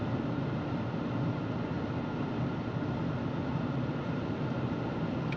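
Steady low hum and noise inside a car cabin, with no distinct events.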